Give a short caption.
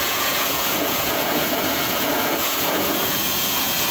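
Pressure washer running, its wand spraying a jet of water against the car's front underside and engine cradle.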